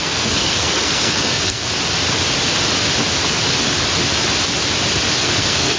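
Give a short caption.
Rain heard during a drive on a wet road: a steady, even hiss with no pitch, with one or two brief small dips.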